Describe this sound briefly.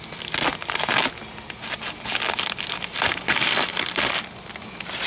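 Plastic bag being opened and handled: irregular crinkling and rustling with a few sharp crackles.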